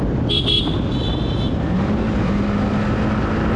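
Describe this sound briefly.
Yamaha R15M motorcycle riding in traffic: the engine holds a steady pitch under wind rumble.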